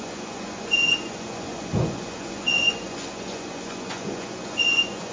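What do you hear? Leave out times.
Keypad beeper of a Grandway FHM2A02 optical multimeter.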